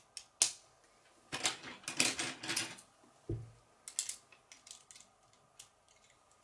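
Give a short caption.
Plastic K'nex rods and connectors clicking and snapping together by hand, with a few dull knocks. The clicks come irregularly.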